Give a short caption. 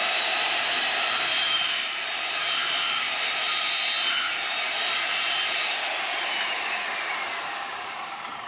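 Hand-held circular saw cutting a curve in aluminum diamond plate with only a little blade showing below the plate. Its motor whine repeatedly rises and sags as the blade bites.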